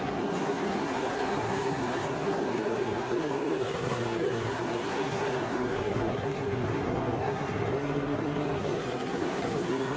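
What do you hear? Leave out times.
Engines of several IMCA Sport Modified race cars running together at racing speed, a loud continuous din whose pitch wavers up and down.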